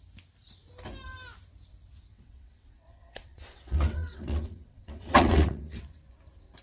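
Livestock bleating: a quavering bleat about half a second in and another call about three and a half seconds in. Near the middle comes the loudest sound, a broad scraping clatter as the sheet-metal door is pulled open.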